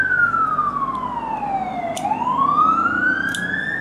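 Police car siren wailing: its pitch falls slowly for about two seconds, then climbs back up for about two seconds.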